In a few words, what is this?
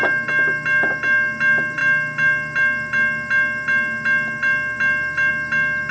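crossing bell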